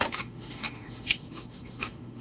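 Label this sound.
eating chips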